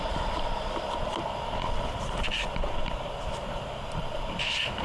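Vehicle engine idling steadily, with a sharp click a little over a second in and short crunches of footsteps through wet brush and leaves near the middle and end.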